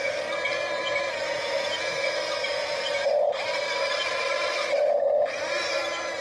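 Huina radio-controlled toy excavator's small electric gear motors whining steadily as the arm and bucket move, rising to two brief louder stretches, about three and five seconds in.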